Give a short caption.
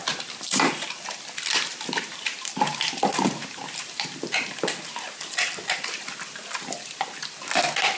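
Labrador chewing a veal leg bone.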